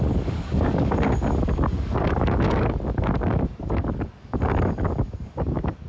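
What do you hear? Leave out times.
Wind gusting over the microphone on a moving open-top tour bus, mixed with street traffic and engine noise.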